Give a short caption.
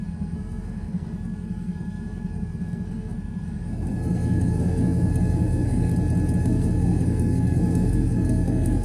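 Custom 1998 Camaro Z28's upgraded V8 idling steadily with a low rumble.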